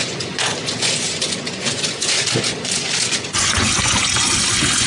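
A few sharp clicks and crinkles as a plastic bag is cut open with scissors, then from about three and a half seconds in, a steady stream of tap water running onto scallops in a plastic colander.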